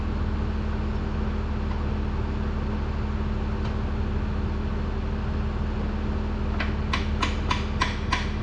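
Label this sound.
hand tool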